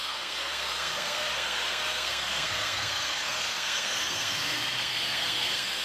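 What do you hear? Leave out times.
Electric angle grinder cutting through a concrete hollow block, running steadily with a loud, gritty hiss and a faint high whine.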